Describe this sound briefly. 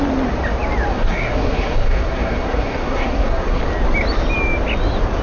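Wetland lakeside ambience: a faint, steady low background rumble with scattered short, high bird calls and chirps from the waterbirds on the lake.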